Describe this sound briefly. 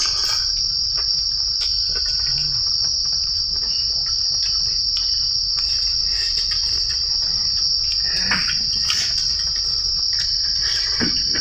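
A steady high-pitched drone of an insect chorus, with faint scattered clicks and smacks of eating by hand from a metal bowl.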